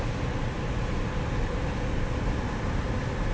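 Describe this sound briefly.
Steady road noise of a car driving on a dirt road, heard from inside the cabin: engine and tyres on the unpaved surface, a low, even rumble.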